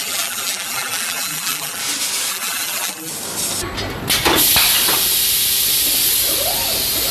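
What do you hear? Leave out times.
Car body-shop noise in a run of cuts: welding and grinding on steel body parts give a loud, steady hiss.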